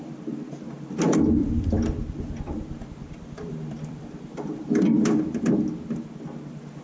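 Clunks and rattles in three bursts: one about one and a half seconds in and two close together around four and a half to five and a half seconds in, each trailing off briefly.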